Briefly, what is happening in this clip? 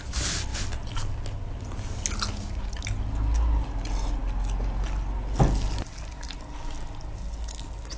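Close-up eating sounds: chewing and biting into steamed, spiced whole chicken, with irregular small crunches, wet squishes and clicks as the meat is torn off by hand and eaten.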